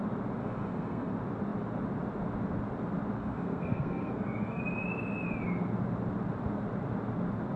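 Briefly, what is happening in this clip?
African grey parrot whistling.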